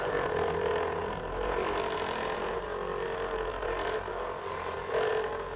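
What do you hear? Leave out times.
Corded handheld electric massager running with a steady motor hum.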